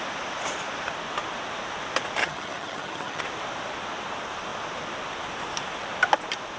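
Steady rushing background noise with a handful of short, sharp clicks and knocks, the loudest a quick pair about six seconds in.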